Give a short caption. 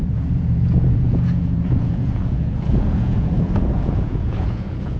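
A motor vehicle engine running nearby as a steady low hum.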